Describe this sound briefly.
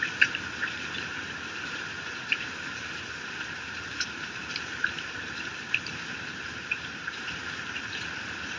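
Heavy rain pouring off a roof edge and splashing on the ground: a steady hiss scattered with sharp drop hits.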